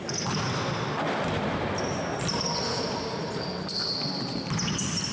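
Basketball game sounds in a large echoing gym: a ball bouncing on the hardwood court and sneakers giving short, high squeaks as players run and turn.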